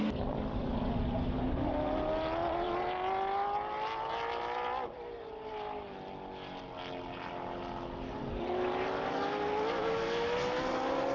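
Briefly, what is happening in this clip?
Sports sedan race cars' engines at full throttle passing, the pitch climbing as they accelerate and dropping at each gear change, in several separate passes.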